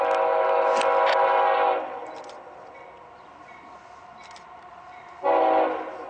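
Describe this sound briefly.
Approaching CSX diesel freight locomotive's multi-note air horn.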